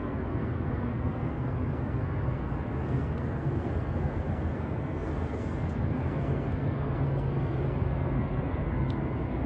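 Steady low rumble of outdoor urban background noise, with no distinct events.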